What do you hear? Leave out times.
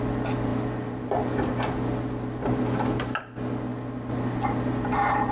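Scattered small metal clicks and ticks as an Allen key unscrews the screw holding the brass saddle nut on a Sherline mill's Z-axis column.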